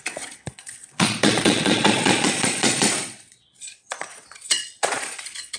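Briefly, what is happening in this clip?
Hammer striking a wide steel scraper to chip old ceramic wall tiles loose, with metallic clinks and scraping.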